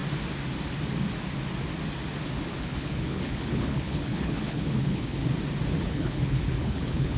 Soundscapes > Nature
STORM-Samsung Galaxy Smartphone, CU Big, Wind, Rain, Thunder, Juneteenth Nicholas Judy TDC
Big wind, rain and thunderstorm composite in Juneteenth.
big, field-recording, Phone-recording, rain, rainstorm, storm, thunder, thunderstorm, weather, wind, windstorm